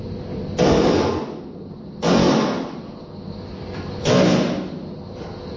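Three short bursts of a hand-held power tool on the car's sheet-metal quarter panel, each about half a second, starting sharply and trailing off, with gaps of one to two seconds between them.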